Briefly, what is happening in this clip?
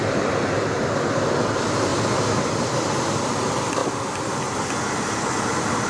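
Peterbilt semi truck's diesel engine idling steadily.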